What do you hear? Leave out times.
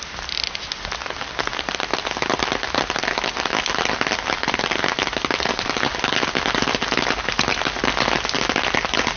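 Rain falling on an umbrella.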